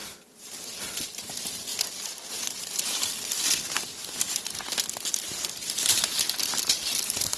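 Dry leaves, bamboo stems and twigs crackling and rustling as brush is pulled aside and cut with hand pruning shears, with many short sharp snaps and clicks throughout.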